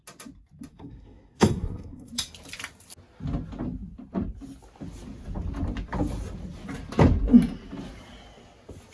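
Close-up handling noise: a fleece sleeve brushing near the microphone, with knocks, clicks and scrapes as PVC pipe fittings are gripped and worked on a wall. A loud scuffing knock about one and a half seconds in, and a few thumps near the end.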